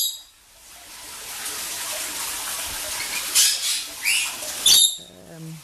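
Pet parrots squawking in short, harsh, high-pitched bursts: one right at the start and several more between about three and a half and five seconds in, one of them sweeping upward, over a steady background hiss.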